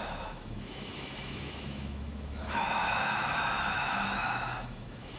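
A woman breathing slowly and softly. A faint breath in starts about half a second in, followed by a louder breath out lasting about two seconds.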